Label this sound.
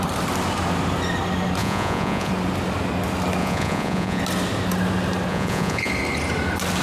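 badminton racket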